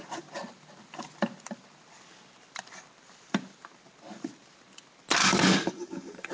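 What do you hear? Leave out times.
A plastic TV remote control being smashed: a series of hard, sharp blows in quick clusters.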